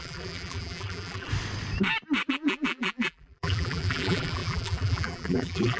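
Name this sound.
duck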